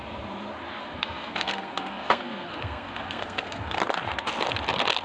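Grocery-store background noise: a steady hiss of bustle with scattered clicks and rattles, thickest about four to five seconds in.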